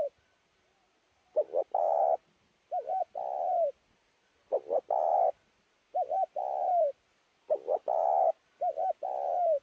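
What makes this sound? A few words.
dove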